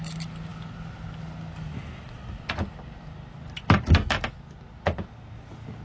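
Scattered sharp clicks and knocks of hand tools and small parts being handled on a jet ski engine as the ignition coils and their screws go back in, over a low steady hum that stops about one and a half seconds in.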